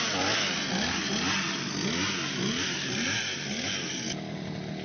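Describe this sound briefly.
Small petrol engine of a handheld cutting tool, such as a brush cutter or chainsaw, revving up and down over and over as it cuts vegetation.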